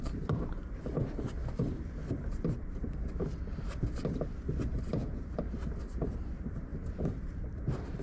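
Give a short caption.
A screwdriver and hands working at the plastic door-handle recess of a Citroën C4's rear door trim, undoing a Torx screw. Irregular light clicks and knocks.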